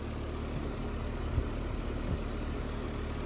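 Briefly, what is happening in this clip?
ICP/Carrier heat pump outdoor unit running in cooling: a steady low hum from the compressor with the condenser fan blowing air, and a few faint knocks.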